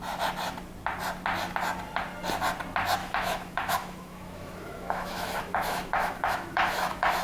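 Chalk writing on a chalkboard: a quick run of sharp taps and short scratches as letters are written, with a pause of about a second halfway through before the writing starts again.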